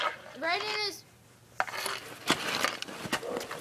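A child's high voice calls out briefly about half a second in. After a short lull come several sharp knocks and clatters, hockey sticks striking the ball or puck and the pavement.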